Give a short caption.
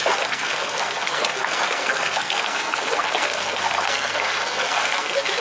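Small waterfall running steadily: a continuous splashing, trickling rush of falling water.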